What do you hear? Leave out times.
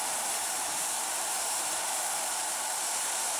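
Airbus A330 freighter's jet engines during touchdown and rollout on the runway: a loud, steady jet noise.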